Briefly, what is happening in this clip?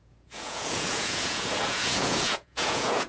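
Can of compressed air spraying through its straw to blow dust off a console casing.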